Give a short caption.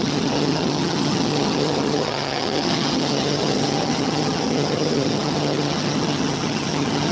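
Harvested field beans pouring from a tipped trailer into a grain elevator's intake hopper: a steady, loud rushing hiss over the hum of the running machinery.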